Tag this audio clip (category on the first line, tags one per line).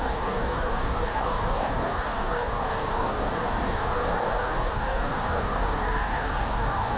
Soundscapes > Nature
natural-soundscape
field-recording
meadow
nature
raspberry-pi
soundscape
alice-holt-forest
phenological-recording